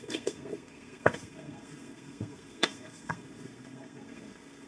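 A utensil knocking and clinking against a stainless steel mixing bowl while butter is scooped onto cooked spaghetti, about half a dozen short sharp knocks, the loudest about a second in, dying away for the last second and a half.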